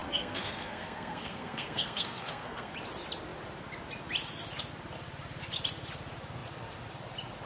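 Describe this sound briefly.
About a dozen short, very high-pitched squeaks from a small animal, coming singly and in pairs at irregular intervals over a steady low rumble.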